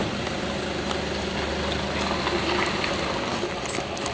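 Steady low rumble and wash of outdoor background noise, with a few sharp clicks near the end.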